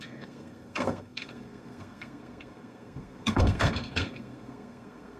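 A door being handled: a few light clicks, a knock, then a louder cluster of knocks and bumps about three and a half seconds in.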